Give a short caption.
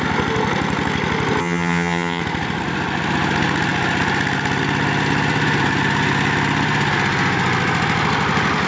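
Two-wheel power tiller's single-cylinder diesel engine running steadily under load with a rapid chugging beat.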